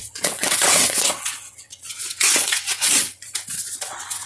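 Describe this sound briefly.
Paper mail being torn open and handled: several short bursts of paper tearing and crinkling with quiet gaps between.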